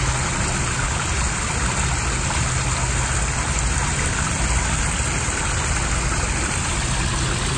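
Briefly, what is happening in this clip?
Backyard koi pond's rock waterfall trickling and splashing steadily.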